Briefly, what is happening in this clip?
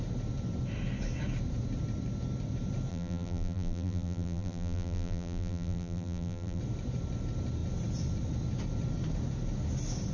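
Diesel shunting locomotive heard from its cab while moving slowly.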